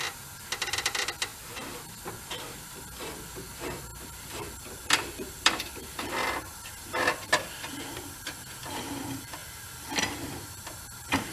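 Irregular clicks, ticks and metallic creaks as a screw-type jack post is wound up, its pad pressing into a rusty truck cross member to push it straight. A louder run of scraping comes near the end.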